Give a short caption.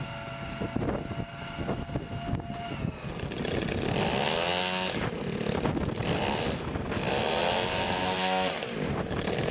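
Model aircraft engines on the twin-engine RC Catalina being run up on a test stand.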